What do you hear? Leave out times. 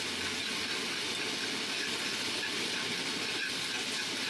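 Shrimp sizzling in a hot pan as chopsticks stir them, with small clicks of the chopsticks against the pan.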